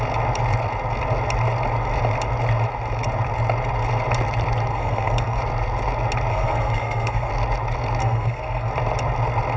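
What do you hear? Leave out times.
Steady low rumble of wind and road vibration picked up by a handlebar-mounted GoPro Hero 4 as a bicycle rolls along a paved path, with occasional faint clicks.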